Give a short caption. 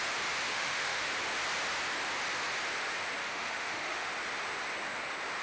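Loud, steady rush of wind and motor noise picked up by a Mobius action camera mounted on a Mini Talon RC plane in flight.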